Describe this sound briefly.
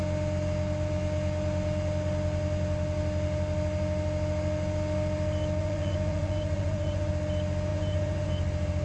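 Broderson carry deck crane's engine running steadily at idle, heard from inside the cab.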